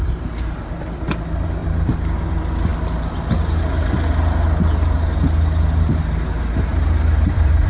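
Footsteps on a concrete yard, about three every two seconds, over a steady low rumble, with a few clicks and faint bird chirps.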